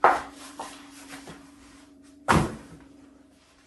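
Two sharp knocks of kitchen things handled at the worktop, about two seconds apart; the second carries a heavier low thud. A steady faint hum runs underneath.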